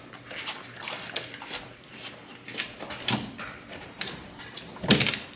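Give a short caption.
Irregular knocks, clunks and clicks of hose fittings and hardware being handled while the old 2-inch water-pump plumbing is taken off the truck.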